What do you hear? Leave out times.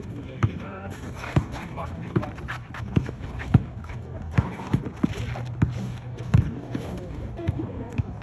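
Basketball bouncing on an outdoor asphalt court among players' running footsteps: sharp, irregular thuds.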